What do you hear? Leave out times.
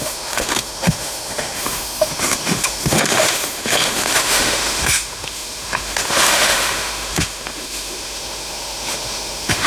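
Hoe blade chopping into root-filled soil.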